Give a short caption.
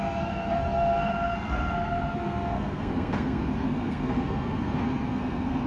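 Tokyo Metro 05 series electric train running, heard from inside the passenger car.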